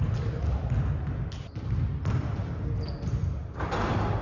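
A basketball bouncing on a hardwood gym floor, with sneakers squeaking on the run-up. About four seconds in, a loud, brief clatter as the ball is dunked through the rim.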